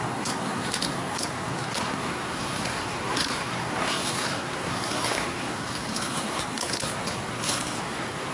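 Dry grass and dead leaves crackling in a few short, sharp clicks as a cat rolls about on them, two of them close together near the end, over a steady outdoor background noise.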